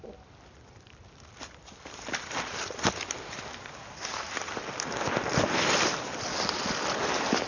Chiusdino Provinz Siena, Italien - immersed in silence / presqueRien pour La
soundscape composition for a dear friend. 2012.04.04, sounddevice 722, 2 x km 184 / AB.